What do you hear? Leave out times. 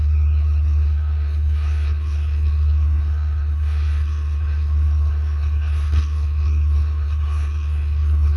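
Steady low electrical hum, like mains hum, with fainter steady higher tones above it and no change in level.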